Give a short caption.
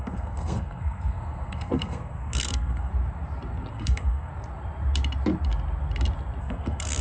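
Irregular metallic clicks and knocks from hand tools and metal parts being handled during work on a lawn mower starter, over a low rumble.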